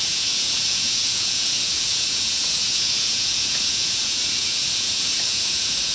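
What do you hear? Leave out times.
Dense, steady high-pitched drone of a tropical forest insect chorus.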